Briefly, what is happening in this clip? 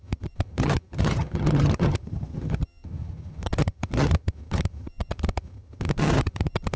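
Rally car at speed on a snowy gravel stage, heard through overloaded onboard audio.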